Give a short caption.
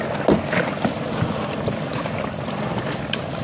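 Fishing net being hauled by hand over a boat's side: scattered small knocks and rustles of net and floats against the gunwale over a faint steady hum.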